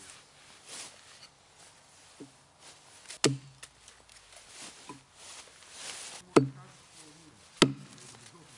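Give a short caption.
Knife blade chopping into a wooden stick held against a log, cutting a point onto a stake.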